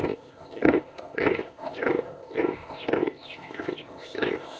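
A nursing sow grunting in a steady rhythm, nearly two short grunts a second, as her newborn piglets suckle. This is the regular nursing grunt a sow gives during milk let-down.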